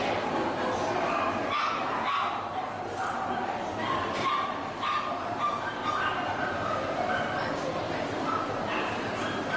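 A dog barking over and over in short, high calls, about one or two a second.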